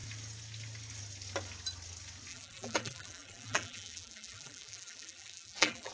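A hand rubbing and pressing an eggplant slice into chili powder and salt on a hard plate, with a few sharp knocks against the plate, the loudest about five and a half seconds in. Under it is a faint steady frying hiss, and a low hum that fades out about two and a half seconds in.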